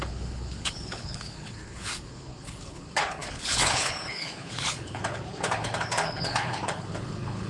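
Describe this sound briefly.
Motor vehicles passing on a road.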